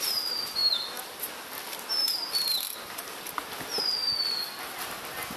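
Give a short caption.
Thin silver foil crinkling and rustling as it is handled, a crackle of small clicks throughout.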